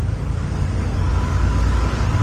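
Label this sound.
cat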